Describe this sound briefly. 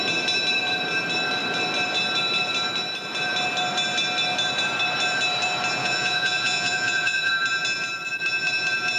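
A train rolling past on the tracks: a steady rumble of wheels on rail, with several high steady tones ringing over it.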